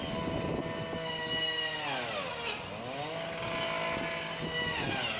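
Two-stroke chainsaw running at high revs, its pitch dipping smoothly about halfway through and climbing back up.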